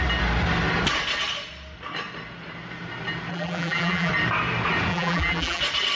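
A heavily loaded barbell is set down on a wooden lifting platform twice during a set of deadlifts, each touchdown a sharp, loud thud of the plates hitting the floor, about four and a half seconds apart. In between there is a steady noisy background.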